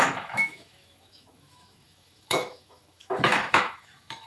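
Metal utensil clinking and scraping against a ceramic noodle bowl during eating, in short bursts: one at the start, a single sharp knock about two and a half seconds in, and a quick cluster a second later.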